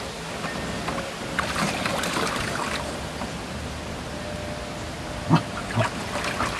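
Water splashing and sloshing in a shallow plastic kiddie pool as a dog wades and turns around in it, with two sharper splashes near the end.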